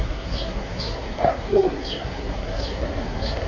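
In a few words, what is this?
bird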